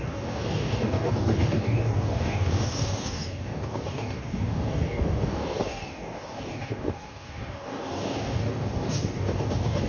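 Double-stack intermodal container train rolling past close by: steel wheels rumbling on the rails, with a few brief high wheel squeals. The noise dips for a moment about seven and a half seconds in.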